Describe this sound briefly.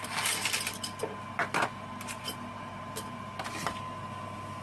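Dried mushroom pieces rustling and clicking as they are tipped from a plastic tub into a glass jar.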